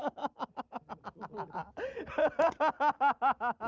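A person laughing hard in a long run of quick ha-ha pulses, with a short break about two seconds in before the laughter picks up again.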